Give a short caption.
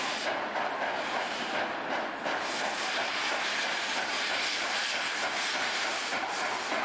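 Soviet class L steam locomotives pulling a passenger train away from a standstill: a constant hiss of steam under rhythmic exhaust chuffs that come faster as the train gathers speed.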